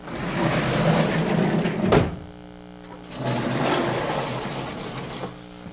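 Sliding chalkboard panels being pushed along their frame: a rumbling slide that ends in a sharp bang as a panel hits its stop about two seconds in, then a second, quieter slide of about two seconds. A steady mains hum lies underneath.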